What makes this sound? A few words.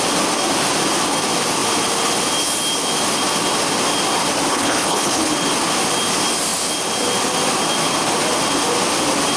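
paint booth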